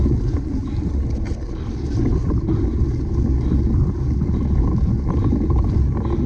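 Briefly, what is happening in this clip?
Cyclocross bicycle ridden over rough ground.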